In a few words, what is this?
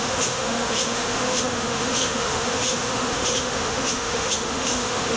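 honeybees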